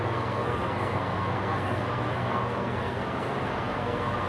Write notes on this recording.
This is the sound of electricity being made at DeCew Generating Station 1. The sound was recorded on an H2n mounted on a monopod as I walked from one end of the power house to the other, then opened a door to outside. The file is unaltered and in real time as I walk by the beautiful old machinery on a thick concrete floor built from on site river rock. DeCew 1 is the oldest continually running hydroelectric generating station in Canada, built in 1898 and one of the first uses in the world of Nikola Tesla’s polyphase current. The water source is a man-made reservoir fed by the Welland Canal at the top of the Niagara Escarpment, Lake Gibson, and the discharge is The Twelve Mile Creek that opens to Lake Ontario. This recording was made thanks to the Ontario Power Generation employee who preferred to be anonymous and was used in the audio program for the installation, Streaming Twelve, exhibited at Rodman Hall Art Centre.